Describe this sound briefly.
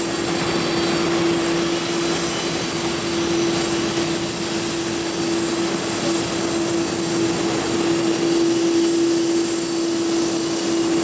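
Steady jet aircraft engine noise: an even whine with a constant humming tone running through it, holding level without building up or fading.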